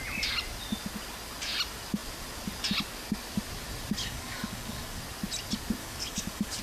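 Male red-backed shrike calling: short, sharp high notes about one a second, quickening into a rapid run of notes near the end. Short low pops are mixed in among them.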